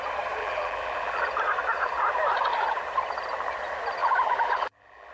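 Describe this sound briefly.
A chorus of frogs croaking, many calls overlapping.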